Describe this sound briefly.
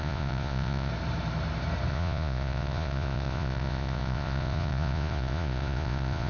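Diesel engine of a tandem-axle silage dump truck running steadily at idle while its dump box is raised to tip a load of chopped hay.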